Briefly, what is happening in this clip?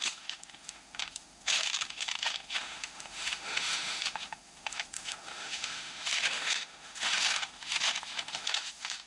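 Camping gear being handled.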